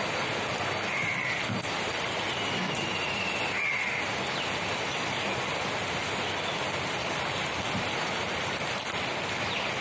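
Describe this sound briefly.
Steady rain falling on leaves and soil, a continuous hiss with scattered drips. A bird gives short falling calls several times.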